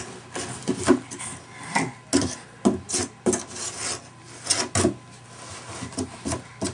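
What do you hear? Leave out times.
A baby's hands slapping and scratching at a cardboard box and its flaps, in irregular taps and scrapes.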